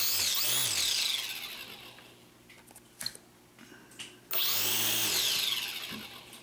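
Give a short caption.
Syma X5C quadcopter's small electric motors and propellers spinning up in three sudden high whining bursts, each winding down again as the throttle is released. One of the four motors stays dead even though voltage reaches it, which marks that motor as faulty.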